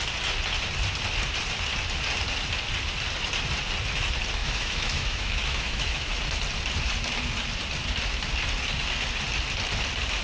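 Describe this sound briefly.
Steady rain falling: a continuous even hiss with scattered single drop taps, over a low steady rumble.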